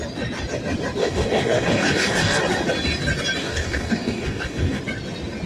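Freight train rolling past, its boxcars and hopper cars clacking and rumbling on steel wheels over the rails, loudest about two seconds in.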